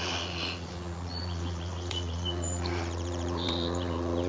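A steady low hum runs throughout, with a few faint high bird chirps and a short trill over it, and a single light click about two seconds in.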